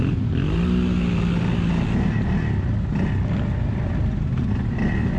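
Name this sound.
ATV engine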